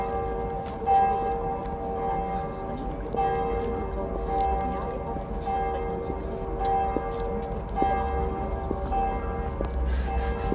6.00pm bells and station atmosphere while waiting for a train. Cold January.
Brandenburg, Deutschland, 25 January 2012